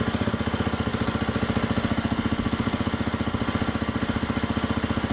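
2017 KTM 250 EXC-F's single-cylinder four-stroke engine idling steadily, with a quick, even pulse.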